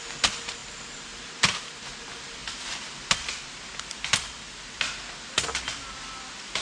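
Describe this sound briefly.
Machete chopping into a sapling's wood.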